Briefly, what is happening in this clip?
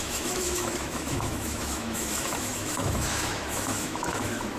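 Hands tossing flour-dusted raw potato sticks in a stainless-steel pan: scattered soft clicks and taps of the sticks against the metal.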